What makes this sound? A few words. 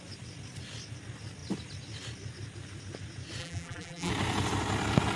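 tractor engine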